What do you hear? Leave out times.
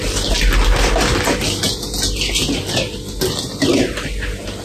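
Kitchen handling noise.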